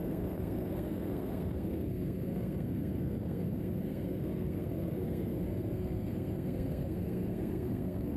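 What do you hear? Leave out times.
Engine and propeller of a powered hang glider trike running steadily in flight, a loud even drone with a strong steady hum.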